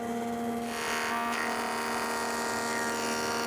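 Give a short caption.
A jointer/planer combination machine's motor and cutter head spin up to a steady hum.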